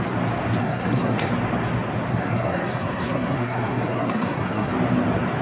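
Steady room hiss with a faint low hum, and a few soft, brief scratches of a watercolour brush stroking across paper.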